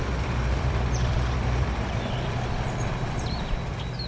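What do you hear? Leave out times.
A steady low engine drone, such as a vehicle or machinery running, over a bed of outdoor noise, with birds chirping in short high calls.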